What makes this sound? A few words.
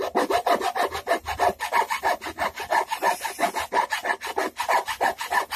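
file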